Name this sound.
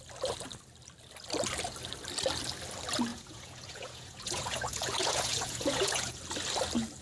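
waves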